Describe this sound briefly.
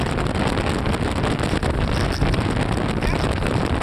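Three outboard motors running steadily at high speed, mixed with heavy wind buffeting the microphone and rushing water from the wake. The noise is loud and even throughout, with no separate events.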